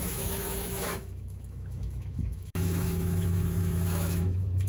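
Boat engine running with a steady low hum. Twice a louder hiss with a steady droning tone sets in and stops, the second time starting suddenly.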